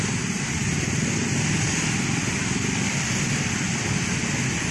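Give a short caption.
Dense traffic of many small motorcycle and scooter engines running as they stream past in a steady, continuous mass.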